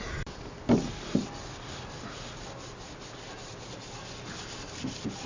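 A rag rubbing back and forth across the trailer roof, wiping the surface clean before tape goes down. Two sharp knocks about half a second in are the loudest sounds.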